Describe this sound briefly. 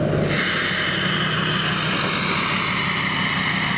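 A Chevrolet Silverado 2500HD's Duramax diesel V8 running as the truck creeps along at low speed, with a steady exhaust drone.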